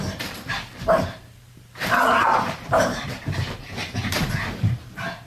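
A small dog barking repeatedly at a helmet it dislikes, in irregular sharp barks, the loudest about two and a half seconds in, with a last short bark near the end.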